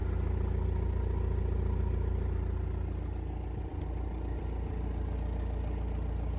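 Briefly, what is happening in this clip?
1987 John Deere 310SE backhoe loader's diesel engine idling steadily, heard close to the open engine compartment.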